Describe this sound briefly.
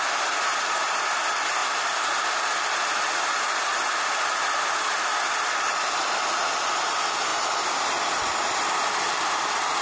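Bosch GBM 350 W rotary drill's motor running steadily as soon as it is plugged in, with its trigger not pressed: the switch has stopped working and the drill runs directly off the mains.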